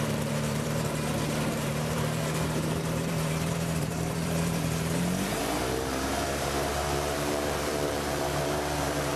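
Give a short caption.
Flying boat's engine running steadily.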